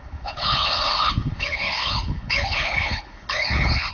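French bulldog puppy's shrill 'battle cry': a run of four raspy yelps, each under a second, with short gaps between them. Low thumps sound underneath, one near the start and one near the end.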